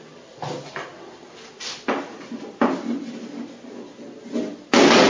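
Chalk writing on a blackboard: faint scattered taps and scrapes, then a loud sudden sound lasting about half a second near the end.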